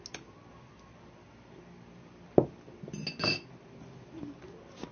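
Metal fork tapping and clinking against a small plate while eating. There is a light tap early on, a sharp knock about two and a half seconds in, then a ringing clink a moment later.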